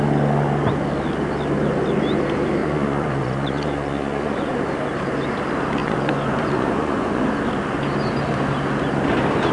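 Steady running noise of a passenger train's carriages, heard from the open window of a moving coach, with a few faint high ticks over it.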